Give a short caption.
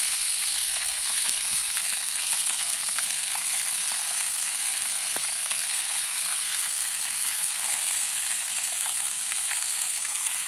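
Fish pieces deep-frying in hot lard in a skillet over a wood fire: a steady sizzle with many small crackles.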